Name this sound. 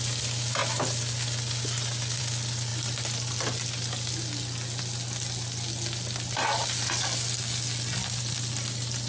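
frying food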